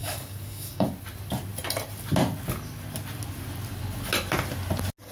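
A few light knocks and taps of a pastry brush and a metal tube cake tin as the tin is greased with melted butter, with the sharpest knock about two seconds in.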